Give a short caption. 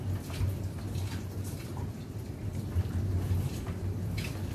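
Rainy-day ambience: a steady low rumble with scattered light drips and ticks.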